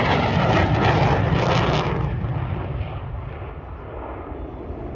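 An F-15 Eagle fighter jet's twin turbofan engines, loud as the jet passes low. About two seconds in, the hiss drops away, and a lower rumble fades as the jet climbs off.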